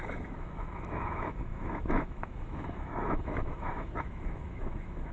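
Barefoot footsteps scuffing and sloshing through shallow water and wet sand, then up a grassy bank, with irregular rustling and a few sharp clicks.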